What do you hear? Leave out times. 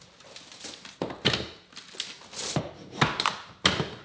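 Hammer striking a flat pry bar behind painted wooden window trim, and the trim cracking as it is levered off the wall: a series of sharp knocks and wood cracks at irregular intervals.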